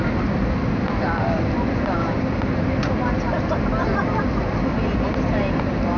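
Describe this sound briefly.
Steady low roar inside the cabin of an Airbus A321 airliner descending on approach, engines and airflow, with indistinct passenger voices underneath and a few scattered clicks.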